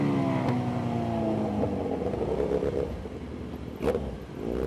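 Motorcycle engine running in traffic, its pitch falling as it slows over the first couple of seconds, then picking up again near the end, with a sharp click about four seconds in.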